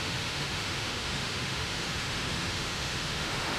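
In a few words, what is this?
steam locomotive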